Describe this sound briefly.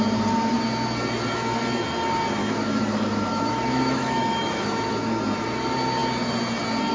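Sanitaire commercial upright vacuum running with a steady motor hum as it is pushed back and forth over frieze carpet.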